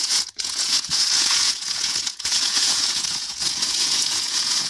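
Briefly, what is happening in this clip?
Thin clear plastic bag crinkling and rustling continuously as it is handled and pulled off small plastic compacts.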